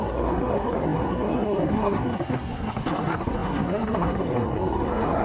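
Wind rushing and buffeting loudly over a phone microphone on a moving scooter.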